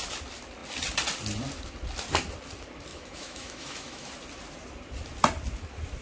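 Cloth helmet bag and cardboard box rustling as the drawstring is untied and the bag worked open, with a sharp click about five and a half seconds in.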